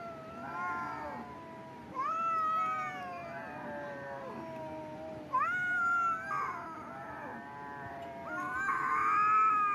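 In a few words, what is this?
cat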